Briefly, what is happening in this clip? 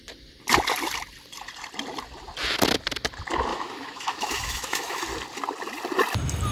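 River water splashing and sloshing as a man wades and works a fishing rod.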